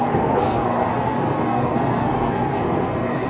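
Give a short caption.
A JR Kyushu 813 series electric train running, heard from inside the front car as steady running noise from the wheels and rails.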